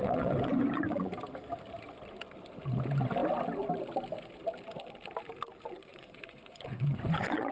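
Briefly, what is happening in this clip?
Scuba diver breathing underwater through a regulator.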